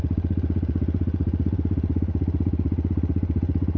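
250 cc four-stroke dirt bike engine idling steadily, with an even, rapid pulse.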